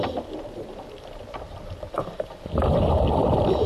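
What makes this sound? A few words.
underwater water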